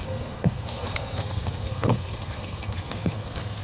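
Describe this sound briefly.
Four sharp, short clicks at uneven intervals, the first the loudest, over a steady low hum.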